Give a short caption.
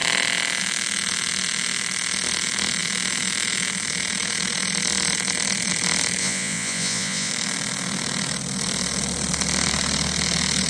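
AC TIG welding arc on aluminium from an HTP Invertig 251.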